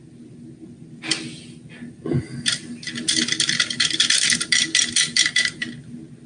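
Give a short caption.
Paintbrushes rattling and clicking against one another as they are sorted through by hand while one is picked out.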